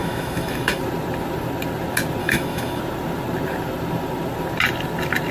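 Light, sharp metallic clicks from a Cole 5-pin kik cylinder lock being worked with a small tool: about four distinct clicks, the loudest a little before the end, followed by a couple of fainter ticks.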